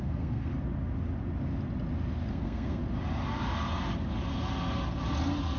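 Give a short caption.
Recovery dozer's diesel engine running steadily with a deep, constant rumble.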